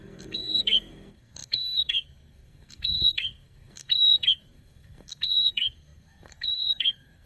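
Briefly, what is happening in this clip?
Caged tailorbird (prenjak) singing: loud, sharp whistled notes that fall in pitch.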